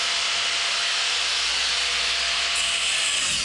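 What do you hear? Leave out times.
Angle grinder cutting through the steel of a Land Rover Series 3 chassis dumb iron, with a loud, steady cutting noise.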